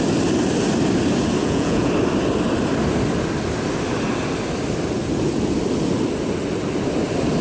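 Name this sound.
ocean waves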